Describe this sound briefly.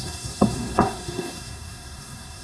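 A ceramic mug being handled and set down on a wooden workbench.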